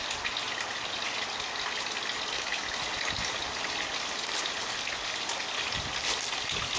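A steady rushing noise, even and unbroken, with a few faint clicks in the second half.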